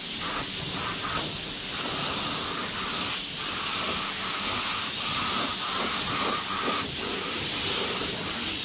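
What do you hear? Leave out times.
Gravity-feed automotive paint spray gun, run on compressed air, hissing steadily as it atomises paint onto a truck's body panels.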